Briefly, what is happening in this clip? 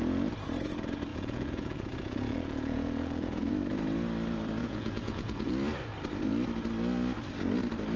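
Two-stroke 300 cc enduro dirt bike engine running under load, its pitch rising and falling again and again as the throttle is worked.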